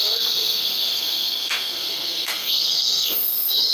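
Two sharp hand claps, about a second apart: the double clap of Shinto shrine prayer. They sound over a steady, pulsing high-pitched hiss.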